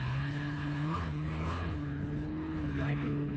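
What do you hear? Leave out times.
2005 snowmobile engine running hard under changing throttle while being ridden, its pitch rising and falling again and again, with a big rev-up, a dip and a climb back again late on.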